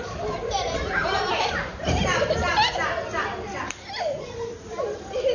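A group of young children's voices chattering and calling out all at once, several voices overlapping with pitches sliding up and down. A single sharp click stands out about three and a half seconds in.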